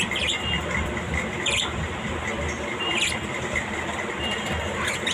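A few short, high chirps and squeaks from a green parrot in a wire cage, coming singly a second or two apart.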